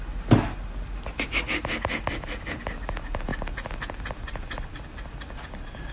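A husky puppy panting, among many sharp clicks and small knocks, the loudest about half a second in.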